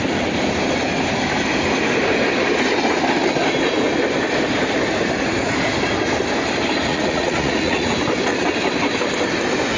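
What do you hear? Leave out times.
Freight train's tank cars and covered hoppers rolling past, their steel wheels making a steady rumble on the rails.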